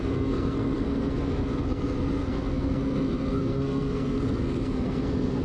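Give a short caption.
Sport motorcycle engine running at highway cruising speed, with wind rushing over the bike.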